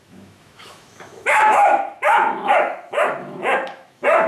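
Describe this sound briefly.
A puppy and an adult dog at play.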